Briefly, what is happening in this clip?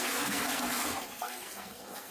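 Toilet flushing.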